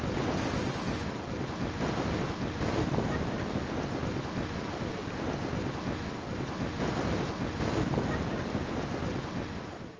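Shallow surf washing in and out over sand, with wind buffeting the microphone; it cuts off suddenly near the end.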